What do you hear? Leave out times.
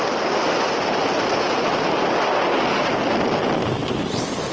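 Motorboat under way at speed: a steady loud rush of wind buffeting the microphone and water streaming off the hull.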